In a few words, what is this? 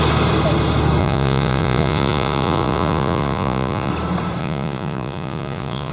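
car engine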